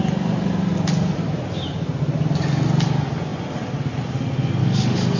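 A motor engine running low and steady, its pitch shifting slightly, with two short high chirps over it.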